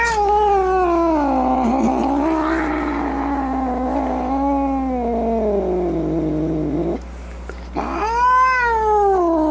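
Domestic cat yowling in two long, drawn-out caterwauls. The first wavers and slides down in pitch for about seven seconds; after a brief gap the second swoops up, is loudest just after it starts, then sinks and wavers on.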